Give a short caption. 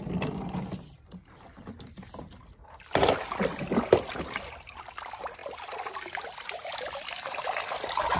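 Swimming-pool water splashing and pouring as a pool skimmer net is moved through the water.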